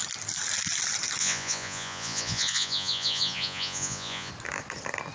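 Dry fallen leaves rustling and crackling in irregular bursts. A short, rapid high bird trill comes about two and a half seconds in.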